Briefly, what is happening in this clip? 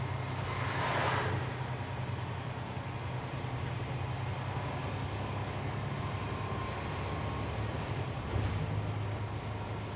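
A 2011 NABI 40-SFW transit bus's Cummins ISL9 diesel engine running with a steady low drone, heard from on board, with its ZF Ecolife automatic transmission nearly silent.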